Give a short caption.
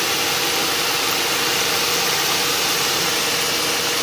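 Potato French fries deep-frying in hot oil in a kadai, a steady sizzle and bubble as they turn lightly golden, with a steady hum underneath.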